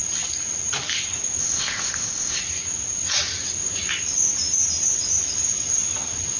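Steady high-pitched drone of insects, with a few faint knocks, the clearest about three seconds in.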